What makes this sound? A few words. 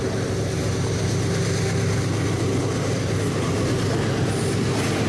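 freight train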